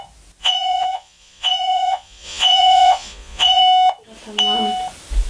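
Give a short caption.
An alarm clock beeping.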